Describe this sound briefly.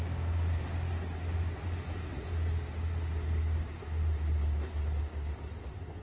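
KiHa 54 diesel railcar pulling away and receding.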